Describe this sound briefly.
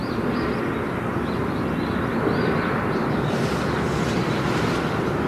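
Steady low outdoor rumble across a harbour, with small birds chirping in short scattered runs throughout.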